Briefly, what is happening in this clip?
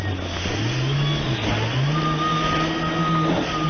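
Kawasaki Ultra 300X jet ski's supercharged four-cylinder engine running at speed over rushing water and wind.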